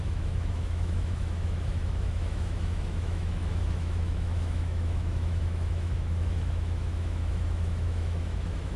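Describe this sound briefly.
Sea Ray Sundancer cruiser under way: a steady low drone of its Mercruiser 7.4 L inboard engine mixed with wind on the microphone, over the hiss of water rushing past the hull.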